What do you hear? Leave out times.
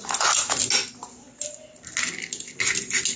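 Knife cutting a capsicum (bell pepper).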